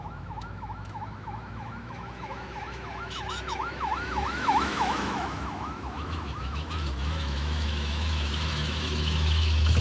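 An emergency vehicle's siren in a fast up-and-down yelp, about three to four sweeps a second, growing louder until about five seconds in and then fading away. A heavy vehicle's low engine rumble then builds toward the end.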